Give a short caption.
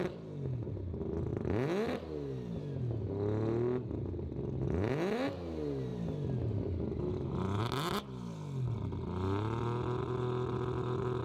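Three-rotor Wankel rotary engine in a Mazda RX-7, running loud and being revved in short, repeated blips, about ten in a row, each rising and falling back.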